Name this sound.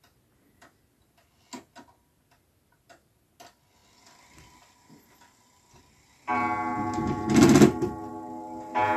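wall clock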